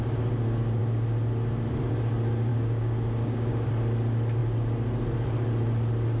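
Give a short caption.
Twin Austro AE300 turbodiesel engines and propellers of a Diamond DA42 VI droning steadily at full climb power, heard inside the cockpit: a constant low hum with fainter overtones above it.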